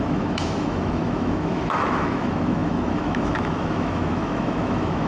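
Small stainless steel multi-function pocket knife handled: a light metal click, then about one and a half seconds in one sharp metallic clack with a brief ring, then two or three faint ticks, over a steady hiss.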